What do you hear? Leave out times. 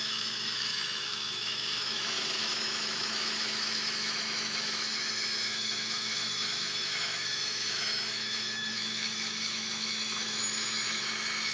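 Table saw running steadily while ripping a lengthwise slot into a hickory axe handle fed slowly through the blade.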